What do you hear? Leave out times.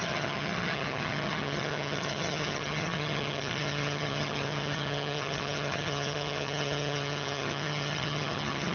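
Tractor engine running steadily at low speed.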